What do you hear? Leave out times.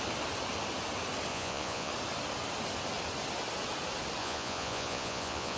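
River water rushing past, a steady unbroken noise of flowing water.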